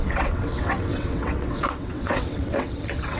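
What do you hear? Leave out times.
Close-miked mouth sounds of chewing and biting braised chicken feet and other lu wei offal, with frequent sharp crunchy clicks throughout.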